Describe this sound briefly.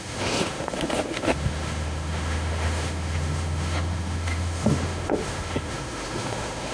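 Compost being scooped and tipped into a large glazed pot: soft rustling with a few sharp taps.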